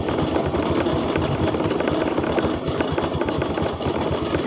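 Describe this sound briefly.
A vehicle's engine runs steadily as it travels slowly along a road, with a constant rumble of engine and road noise and no sharp events.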